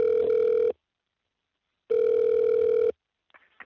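Telephone ringback tone heard down the line as a call is placed: two steady tones about a second long, a second apart. A click and faint line noise follow near the end as the call is picked up.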